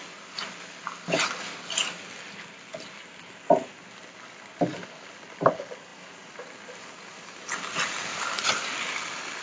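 Wooden spatula stirring soaked basmati rice and chopped vegetables in a stainless steel pan, with a faint sizzle of the rice frying in oil before the water is added. Scattered sharp scrapes and knocks of the spatula against the pan, a louder stretch of stirring near the end, then the sound stops abruptly.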